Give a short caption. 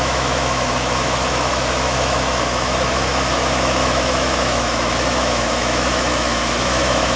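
JCB 3DX Super backhoe loader's diesel engine running while it works soil, its pitch wavering up and down.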